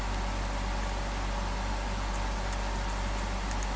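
Steady low electrical hum, with a few faint scratches of a screwdriver tip on the corroded metal track of a car blower-motor resistor board.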